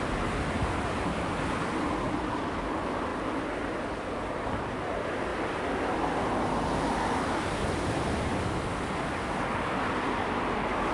Jilin Rd., Taitung City - On the embankment
On the embankment, Traffic Sound, In the nearby fishing port, The weather is very hot
Zoom H2n MS +XY
Taitung County, Taitung City, 都蘭林場東部駕訓班, September 2014